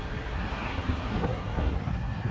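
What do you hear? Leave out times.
City road traffic heard from a moving bicycle: cars, vans and a bus passing close alongside, over a steady rumble of wind on the microphone.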